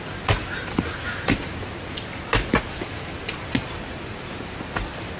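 Handfuls of wet mud slapped and pressed onto a log wall: about eight short, sharp slaps at uneven intervals, the loudest about two and a half seconds in.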